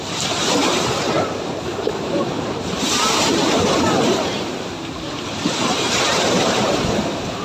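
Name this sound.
sea waves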